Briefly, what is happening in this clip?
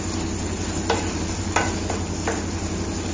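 Wooden spatula stirring chopped vegetables in a kadai over a gas flame, with a faint steady sizzle and a few light clicks of the spatula against the pan. The vegetables are softening as they cook down.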